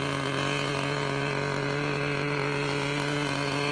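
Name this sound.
nitro engine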